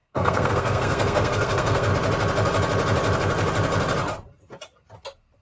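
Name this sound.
sewing machine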